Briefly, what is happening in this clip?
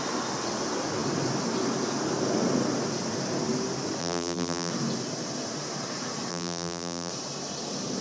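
Jet noise from a Fuji Dream Airlines Embraer regional jet's twin turbofans at climb power after takeoff: a steady rumble that fades slowly as the aircraft climbs away.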